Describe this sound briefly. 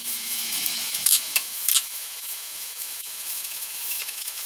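Scattered small clicks and taps of hand tools against wood: a screwdriver and an applicator stick being handled while epoxy is worked into a crack in an oak chair's seat rail.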